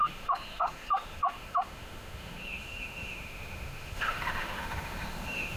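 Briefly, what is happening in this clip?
Turkey yelping.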